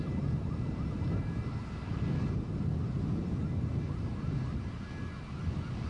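A heavy low rumble of wind buffeting the microphone, with a siren wailing in quick repeated rising yelps, about three a second, in the background.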